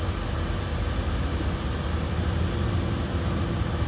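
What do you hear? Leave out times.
Steady machinery hum: a low drone with a few faint steady tones above it, unchanging throughout.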